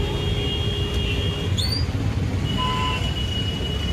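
Vehicle engines running on a busy street, a steady low rumble of idling motors and traffic with a few thin steady tones above it; a brief rising whistle-like sound about two seconds in.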